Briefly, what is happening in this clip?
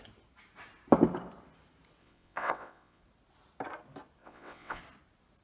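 Ratchet wrench clicking in quick repeated strokes while the brake-plate cap screws are loosened.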